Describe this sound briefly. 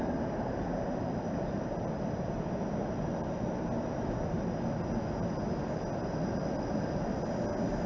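Bombardier Flexity Outlook low-floor streetcar approaching slowly through a curved underground tunnel and pulling in at the platform, wheels running on the rails. A steady rumble carries on throughout.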